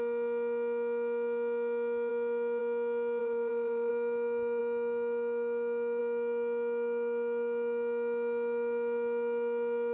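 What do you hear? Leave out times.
Sentry 10V outdoor warning siren sounding a loud, steady alert tone.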